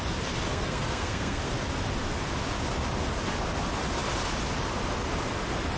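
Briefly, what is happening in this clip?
Ocean surf breaking on a rocky shoreline: a steady wash of waves.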